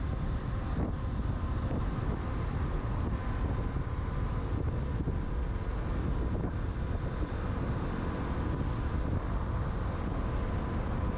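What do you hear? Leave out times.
Motorcycle riding at steady cruising speed on a highway: continuous wind rush and road noise on the rider's camera microphone, with the bike's small single-cylinder engine running steadily underneath and traffic around it.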